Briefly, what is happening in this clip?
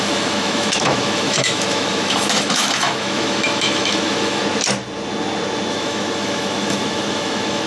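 Metal lathe running steadily.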